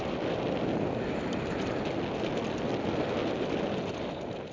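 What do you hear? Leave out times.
Mountain bike ridden along a sandy dirt forest trail.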